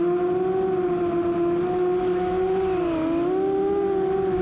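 FPV racing quadcopter's motors and propellers whining steadily at one pitch, the pitch dipping briefly about three seconds in and then recovering.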